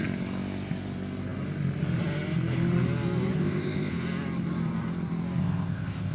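Dirt bike engines revving and running, their pitch rising and falling as the riders work the throttle around the track.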